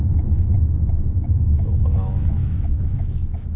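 Steady low road and tyre rumble inside the cabin of a new Toyota Harrier hybrid while driving, with faint light ticks scattered through it. A brief hum of a voice comes a little over one and a half seconds in.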